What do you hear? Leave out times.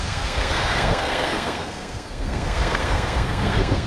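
Wind buffeting a hand-held phone's microphone during a fast ski run.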